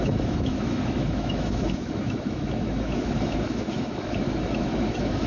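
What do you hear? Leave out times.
Steady low rumble of a running Carrier rooftop HVAC unit, with wind on the microphone.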